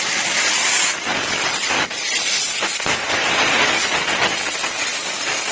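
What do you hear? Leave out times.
CNC plasma cutting machine at work: a steady, loud hiss from the plasma torch cutting steel plate, with small rises and dips in level.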